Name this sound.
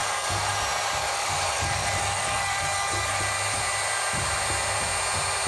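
router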